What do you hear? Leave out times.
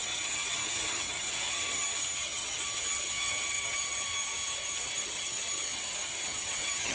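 Vertical band sawmill blade cutting through logs and timber.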